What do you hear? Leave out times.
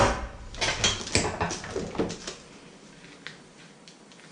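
Kitchen handling noises: plastic food packaging rustling and crinkling.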